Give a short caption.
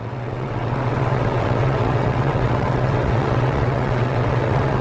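Ford 3.5-litre twin-turbo EcoBoost V6 idling in an F-150, heard close up in the open engine bay: a steady low hum under a dense whirr from the engine and its accessory belt drive, the belt running steadily.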